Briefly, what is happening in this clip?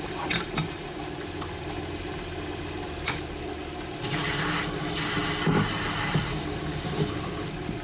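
Small cue-repair lathe running with a steady motor hum while its cutting tool trims a newly glued break tip down toward the ferrule.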